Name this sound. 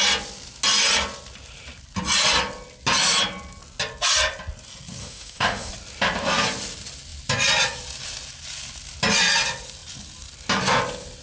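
spatula on griddle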